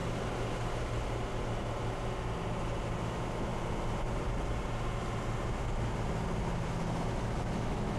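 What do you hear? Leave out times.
Ocean Yachts cockpit motor yacht's engines running steadily underway, a constant low drone, with water rushing along the hull.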